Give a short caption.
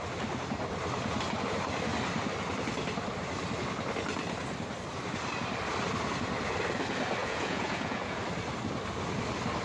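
A WDP4D diesel locomotive (EMD two-stroke V16) approaches.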